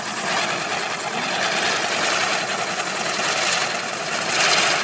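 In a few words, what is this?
firework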